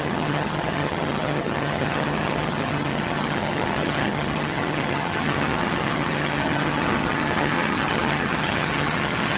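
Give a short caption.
Steady rumble and hiss of a State Railway of Thailand sleeper train.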